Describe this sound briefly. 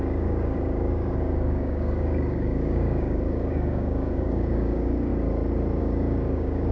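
2017 Yamaha Grizzly 700 ATV's single-cylinder four-stroke engine running steadily under load as the machine climbs a steep dirt trail.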